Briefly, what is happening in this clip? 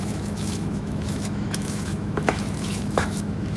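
A spatula folding and stirring moist cornbread dressing in a plastic bowl: soft wet squishing scrapes, with a few light ticks of the spatula against the bowl.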